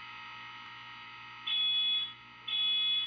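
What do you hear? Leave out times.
DCC sound decoder of an HO scale Walthers Norfolk Southern SD70ACe model locomotive, heard through its small onboard speaker.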